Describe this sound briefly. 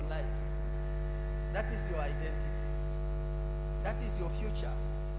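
Steady electrical mains hum from the sound system: a constant low buzz with a ladder of overtones above it, unchanging in level.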